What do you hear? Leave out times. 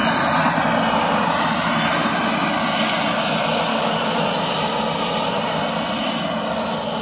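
Handheld propane torch running with a steady loud rushing flame as it sears butter-topped ribeye steaks, the butter sizzling underneath.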